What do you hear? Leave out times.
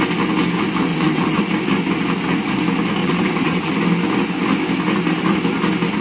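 A C5 Chevrolet Corvette's V8 idling steadily.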